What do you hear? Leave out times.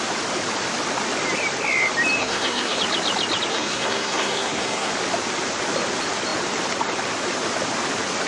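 Steady rushing of flowing water, like a stream.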